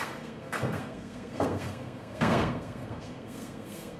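A few separate knocks and clatters of metal baking trays of pizza dough being pushed into a low oven. The loudest comes about two and a half seconds in.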